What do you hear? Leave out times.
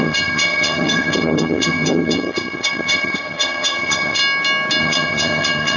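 Western-Cullen-Hayes first-generation mechanical crossing bell ringing in a steady, rapid rhythm while the crossing is activated for an approaching train.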